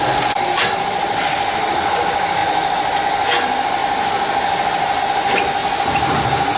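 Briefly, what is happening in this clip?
Automatic packaging machine running: a steady motor whine with scattered clicks and ticks from its mechanism.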